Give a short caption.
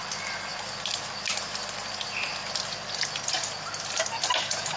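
Small birds chirping over a thin trickle of water from a pipe in a rock waterfall.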